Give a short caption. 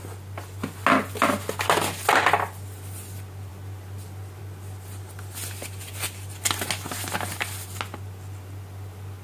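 Unboxing handling sounds: cardboard packaging, a plastic surge protector and its cord being lifted out and moved about.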